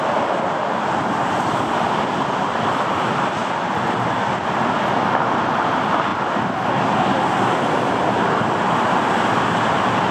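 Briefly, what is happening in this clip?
Steady, even roar of aircraft ground noise as an Airbus A350-900 is towed past by a tug, with no distinct tones or sudden sounds.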